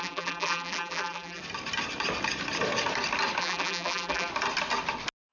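Wire hand whisk beating milk powder into warm water in a stainless steel saucepan: fast, continuous clicking and scraping of the wires against the pan. It stops suddenly about four and a half seconds in.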